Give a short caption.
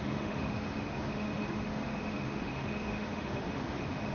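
UV flatbed printer printing, its ink carriage with UV curing lamp moving back and forth over the film: a steady machine hum with a faint high-pitched tone above it.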